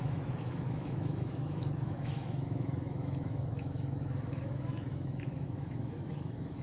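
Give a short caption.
Small motorcycle engine idling steadily, with a few faint ticks over it.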